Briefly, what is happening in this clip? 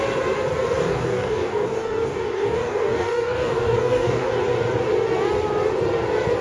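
A field of small winged sprint cars racing on a dirt oval: many high-revving engines running at once, blending into one loud, continuous whine that wavers up and down in pitch as the cars go through the turns and down the straights.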